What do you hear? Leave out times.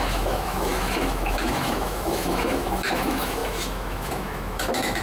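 Steel ladle knocking and scraping against a stainless steel pot while ground flattened rice is stirred into hot water, with about half a dozen sharp clinks spread across the stirring.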